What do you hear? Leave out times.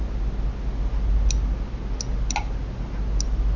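Computer mouse button clicking: about seven short, sharp clicks at uneven intervals, over a steady low hum.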